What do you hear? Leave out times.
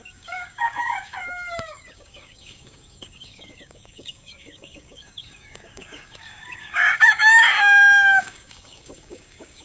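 Native chicken chicks peeping throughout.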